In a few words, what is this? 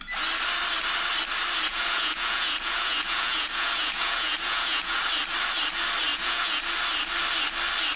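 grease gun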